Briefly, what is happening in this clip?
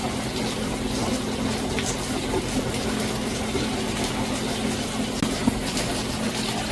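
Rain falling steadily, with a constant noise of running, splashing water and a few sharper drop impacts standing out.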